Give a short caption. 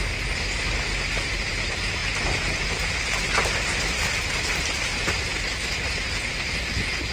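Steady chorus of night insects such as crickets, an unbroken high-pitched chirring. A few faint clicks and knocks are scattered through it.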